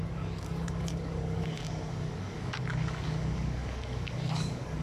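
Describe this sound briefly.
A cat chewing and crunching food close to the microphone: irregular sharp clicks and crunches over a steady low rumble.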